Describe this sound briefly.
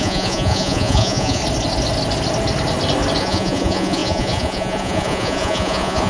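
Gas wok burner running with a steady rushing noise under a wok, with light irregular sizzling and crackling from the pan.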